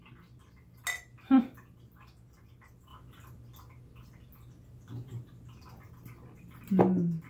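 Two stemless wine glasses clinking once in a toast about half a second in, a single short ringing clink, followed by faint sips of wine.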